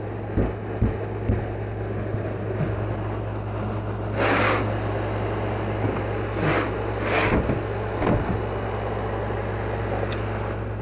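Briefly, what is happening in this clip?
Handling noises in a small boat's cabin.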